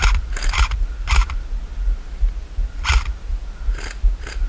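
Airsoft fire in woodland: about ten sharp, single cracks and clicks at irregular intervals, over a low rumble.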